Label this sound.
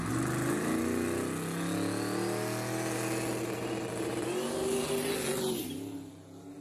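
race car engine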